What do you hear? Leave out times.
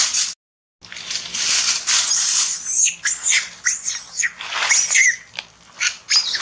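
Dry leaf litter rustling and crunching in repeated bursts.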